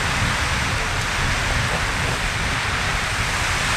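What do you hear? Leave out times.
Riverside Geyser in eruption: a steady rushing hiss of its steam and water column and the spray falling back.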